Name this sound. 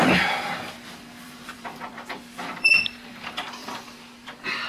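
room sounds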